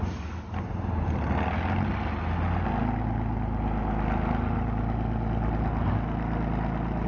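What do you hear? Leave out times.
Diesel engine of an eight-wheeled off-road trial truck labouring and revving as it climbs through a sandy hollow, with several short sharp hisses of air.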